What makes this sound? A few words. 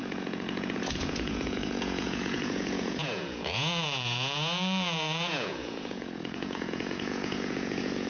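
chainsaw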